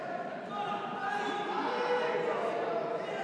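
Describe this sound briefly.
Several voices calling out and talking over each other, echoing in a large sports hall.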